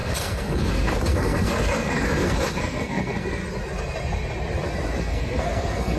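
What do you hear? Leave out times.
Freight cars of a passing freight train rolling by at close range: a steady, loud noise of steel wheels running on the rails.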